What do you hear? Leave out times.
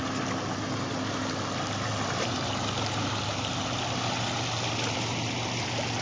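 Shallow stream trickling over stones, with a vehicle engine idling steadily underneath.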